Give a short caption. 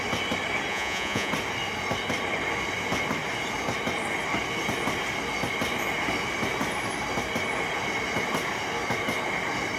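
Freight train of Drax biomass hopper wagons rolling past at speed close by.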